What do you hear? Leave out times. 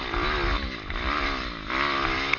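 Pitpro pit bike's 150 cc single-cylinder engine being ridden hard, revving up and falling back over and over as the throttle is worked, with a low rumble of wind on the microphone underneath.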